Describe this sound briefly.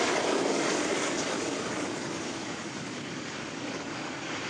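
Twin-turbofan jet airliner, an Embraer E190, climbing out at takeoff power low overhead: the engine noise swells to a loud rumble with a high fan whine, and its pitch sweeps as the jet passes.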